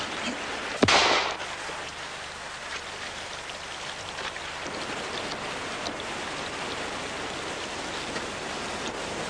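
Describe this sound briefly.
Steady water noise around a wooden rowing boat being rowed.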